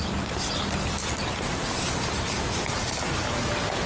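A sheet of paper being folded and pressed flat by hand against a tiled floor, with scattered light ticks and two sharp taps near the end, over a steady background hiss.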